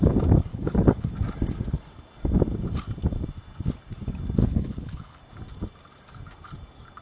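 Wrench turning a bolt threaded into a fiber (phenolic) timing gear in short strokes, with light metallic clinks of the wrench and tools, in a few bouts of about a second each.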